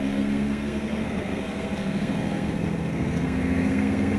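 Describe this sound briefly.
Mercedes-Benz Citaro city bus's diesel engine running.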